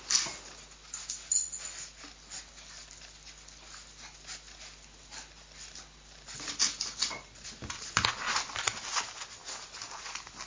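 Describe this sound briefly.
Coton de Tulear puppies scuffling and playing on a tiled floor: scattered clicks and scrapes with small puppy noises.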